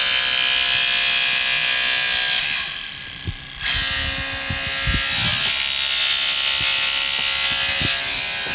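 Electric hydraulic rescue combi tool (cutter-spreader) running, its motor-pump whining at a steady pitch as the jaws move. About two and a half seconds in it eases off for a second, then runs again louder, and it stops just before the end.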